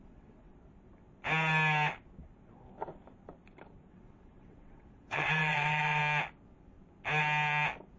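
A loud buzzing tone at one steady pitch, sounding three times with sudden starts and stops: a short blast about a second in, a longer one of about a second near the middle, and a third at the end.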